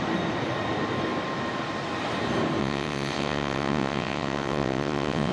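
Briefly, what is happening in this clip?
Twin jet engines of an ANA Boeing 767-300ER at takeoff thrust, through the takeoff roll, lift-off and climb-out.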